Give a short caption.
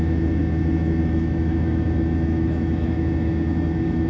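Boeing 737-800 in flight, heard from inside the cabin beside the wing: its CFM56-7B turbofan engines running with a steady drone, a strong low hum and several steady tones above it.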